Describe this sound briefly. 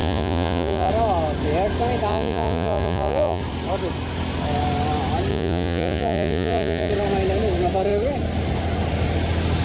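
Motor scooter engine running with road and wind noise while riding in traffic.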